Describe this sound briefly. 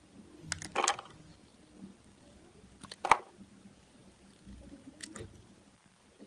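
Snap-off utility knife blade cutting thin slices from a bar of translucent red soap.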